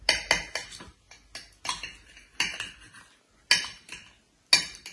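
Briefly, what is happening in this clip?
Knife and fork cutting through a browned, crisp pasta frittata on a ceramic plate.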